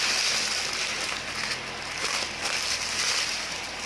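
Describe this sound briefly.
A plastic bubble-wrap mailer being cut with scissors and torn open by hand: irregular sharp snips and crackles over crinkling plastic.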